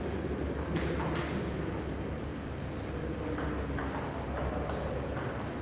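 Table tennis rally: the plastic ball clicking sharply off the bats and the table, twice near the start and then in a quicker run of hits from about halfway through, over a steady low hum in the hall.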